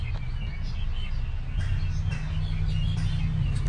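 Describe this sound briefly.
Small birds chirping and twittering over a steady low hum, with a few light clicks.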